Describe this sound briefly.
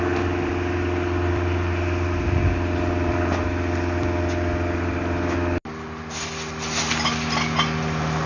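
Steady low mechanical hum with several steady tones, shifting at each cut.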